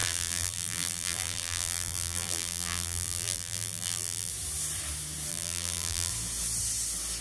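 Steady hiss of compressed air from an air tool, with a low steady hum underneath.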